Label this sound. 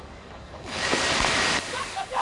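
cricket bat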